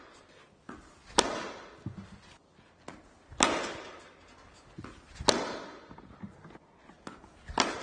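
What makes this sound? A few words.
cricket bat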